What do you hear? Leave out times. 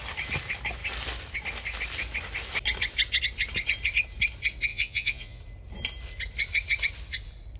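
Animal calls.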